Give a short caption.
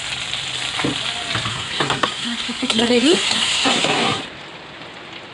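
Onions frying in hot oil in an iron kadai, sizzling, with a spatula scraping and knocking against the pan as they are stirred.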